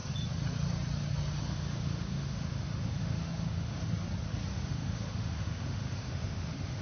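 A steady low rumble with an even hiss above it, constant throughout.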